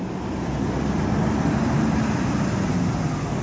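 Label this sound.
traffic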